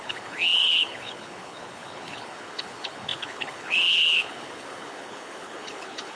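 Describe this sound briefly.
Dark-capped yellow warbler calling.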